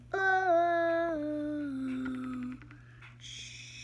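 A girl's voice holding one long hummed note for about two and a half seconds, its pitch stepping gradually lower. A short hiss follows near the end.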